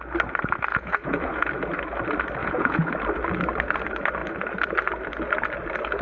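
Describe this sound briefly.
Sea water sloshing and gurgling around an action camera held half in the water while snorkelling.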